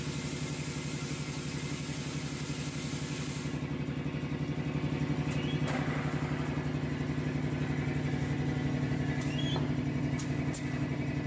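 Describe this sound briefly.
Compressed-air garlic peeling machine and its piston air compressor running: a steady, engine-like mechanical drone with a constant hiss of air.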